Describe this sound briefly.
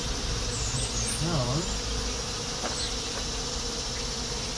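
Honey bees buzzing in and around an opened hive as frames are lifted out.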